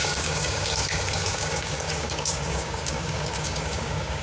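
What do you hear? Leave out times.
Cornflake-coated soya nuggets deep-frying in hot oil: a steady sizzle with scattered sharp crackles.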